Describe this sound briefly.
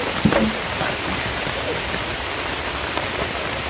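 Steady rain falling.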